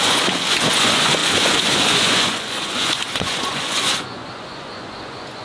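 Dense crackling of loose soil and ginger stalks being disturbed, with many small clicks. It cuts off sharply about four seconds in to a steady, quieter hiss.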